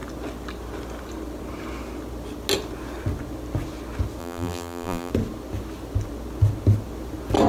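Hands pawing and patting at the table around a cereal bowl in a cat-like burying motion: soft thumps and taps about two a second from about three seconds in, with a sharp click earlier and a louder sharp knock a second before the end.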